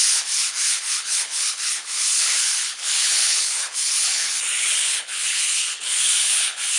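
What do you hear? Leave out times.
Hand sanding along the dadoes cut into plywood strips, smoothing the grooves.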